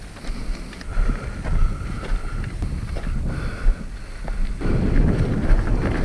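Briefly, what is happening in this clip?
Wind buffeting the microphone along with a hardtail mountain bike rolling over rocky ground, with scattered clicks and rattles.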